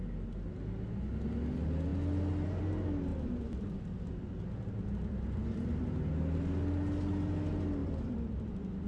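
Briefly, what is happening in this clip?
Route bus engine pulling away.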